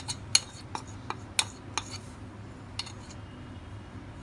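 Metal spoon clinking and scraping against a ceramic bowl as beaten egg is scraped out of it: a string of sharp, irregular clinks, most of them in the first two seconds.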